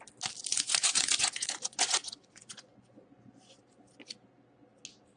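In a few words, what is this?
card pack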